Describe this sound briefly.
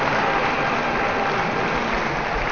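Audience applauding steadily as a dog is introduced into the show ring, with scattered individual claps audible within it.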